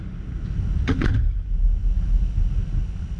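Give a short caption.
Aerial firework shells bursting: more than a dozen sharp bangs at uneven intervals, some in quick pairs, over a steady low rumble.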